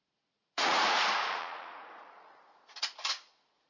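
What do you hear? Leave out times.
A Mosin Nagant M44 carbine firing one 7.62x54R round.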